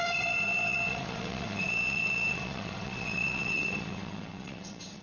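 A door warning tone on a new PNR commuter train car sounds as a high beep repeating about every second and a half over the train's steady low hum, signalling that the doors are closing. Near the end the sound fades and cuts off.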